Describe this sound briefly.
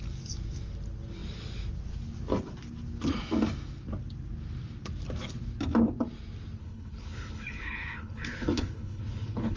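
Knife cutting up snapping turtle meat on a plastic cutting board: scattered knocks and short scrapes.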